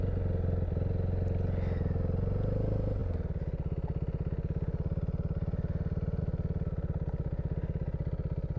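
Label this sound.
motorcycle engine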